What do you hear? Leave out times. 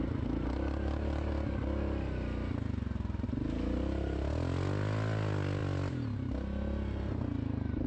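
Yamaha Grizzly 700 ATV's single-cylinder engine running while riding across sand. Its pitch rises and falls again and again as the throttle is opened and closed.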